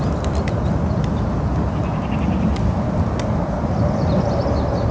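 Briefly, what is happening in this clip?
Wind rumbling on the microphone.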